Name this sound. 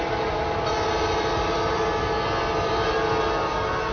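train horn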